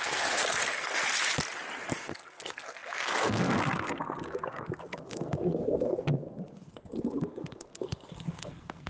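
Sea water sloshing and splashing against a camera's microphone at the surface. About two and a half seconds in, it plunges under with a loud splash, and the sound turns muffled and low underwater. Near the end it breaks back through the surface.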